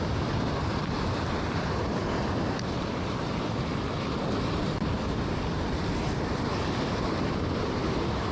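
Sea surf washing on the shore with wind on the microphone: a steady rushing noise.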